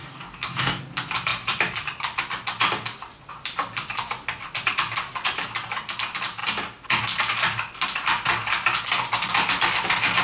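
Typing on a Cooler Master MS120 keyboard's clicky mem-chanical switches: steady clicking at a normal pace, then from about six and a half seconds in, faster, denser key-mashing.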